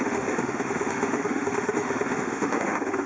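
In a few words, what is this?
motorcycle engine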